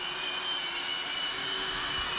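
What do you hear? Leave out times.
Small cinewhoop FPV drone's propellers and motors whining in flight, the pitch wavering up and down with the throttle.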